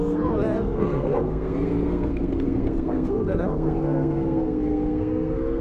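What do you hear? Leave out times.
Aprilia RSV4 Factory's V4 engine pulling through a run of bends.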